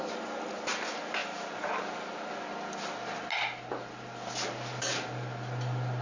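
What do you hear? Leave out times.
Metal clinks and clanks of smithing tools against an anvil: a few light clinks.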